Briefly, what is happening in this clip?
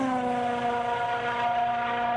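A World Rally Car's turbocharged four-cylinder engine at high, steady revs grows louder as the car approaches flat out.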